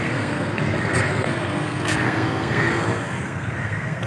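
Crows cawing again and again, over a steady low rumble, with a few sharp ticks in between.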